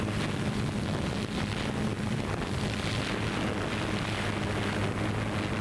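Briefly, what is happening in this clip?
Hexacopter's electric motors and propellers running steadily while hovering, heard close up from on board, with a steady hum whose pitch wavers slightly and wind noise on the microphone.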